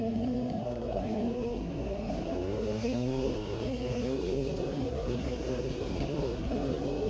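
Dirt bike engine pulling hard through the gears. Its pitch climbs, drops back at each upshift several times, and then holds fairly steady near the end.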